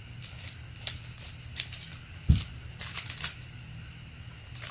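Scissors snipping through the foil wrapper of a trading-card pack, with short crinkles of the wrapper, and one soft thump about two and a half seconds in.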